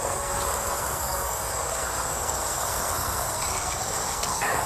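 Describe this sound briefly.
Steady high-pitched insect chorus in the grass.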